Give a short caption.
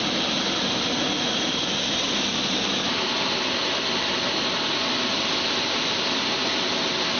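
Helicopter turbine and rotor noise heard from inside the cabin in flight: a loud, steady whine over a dense rushing noise, its tone shifting abruptly several times.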